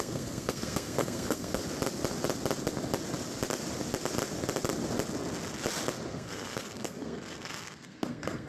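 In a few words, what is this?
fireworks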